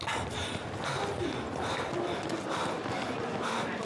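A man panting hard after running, a heavy breath roughly every half second to second, with a sharp knock near the start.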